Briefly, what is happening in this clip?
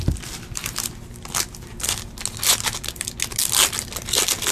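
Foil wrappers of Bowman baseball card packs being torn open and crinkled by hand.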